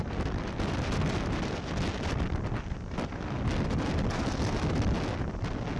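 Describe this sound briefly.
Strong gusting wind buffeting the microphone, rising and falling in waves of loudness, over the steady wash of heavy surf breaking on the shore.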